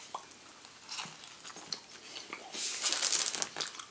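A person bites into a fried cod fillet sandwich and chews it, with faint scattered crunches and wet mouth clicks. A denser run of crunching comes near the end.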